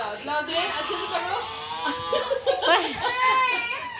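A toddler starting to cry, with one long wailing cry in the last second, amid speech.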